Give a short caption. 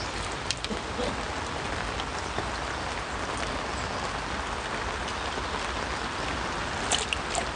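Steady rain falling on a pond's water surface, an even hiss.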